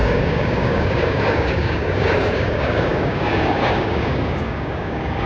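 Jet engines of a twin-engine widebody airliner on final approach, passing low overhead with a steady, loud roar that eases slightly near the end as it moves away toward the runway.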